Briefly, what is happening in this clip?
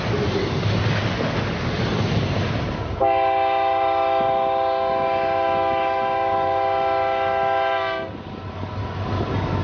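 A train running by with steady noise and rail clatter.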